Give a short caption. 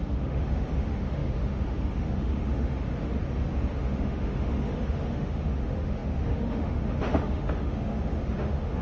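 Diesel engines of crawler excavators running steadily under load, a continuous low rumble.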